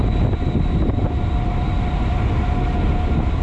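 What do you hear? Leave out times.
Steady wind rush on the microphone and tyre hum from a bicycle rolling at speed on the road.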